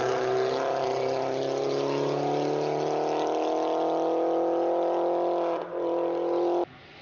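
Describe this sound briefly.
Mini Cooper JCW race car's turbocharged four-cylinder engine pulling hard uphill under full throttle, its pitch climbing slowly through long gears with sudden breaks at the shifts. It grows louder as the car nears.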